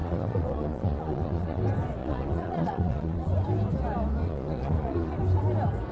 Large demonstrations often create strange surreal moments and the extinction rebels are particularly inventive. Three large Chinese gongs have been brought to Waterloo Bridge to add to the trees, plants, beautiful coloured paper insects and everything else. Their sound blends with the people, bass sound system and police helicopters overhead.